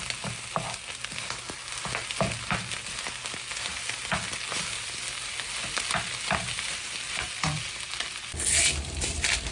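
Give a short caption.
Fried rice sizzling in a wok, with a wooden spatula clicking and scraping against the pan as the rice and egg are stirred.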